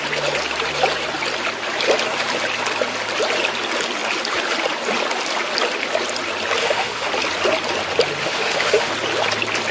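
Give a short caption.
Flowing water babbling and splashing steadily, as in a rocky stream.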